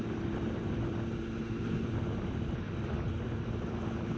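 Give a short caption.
Simson moped's two-stroke engine running at a steady speed, with wind rush on the microphone.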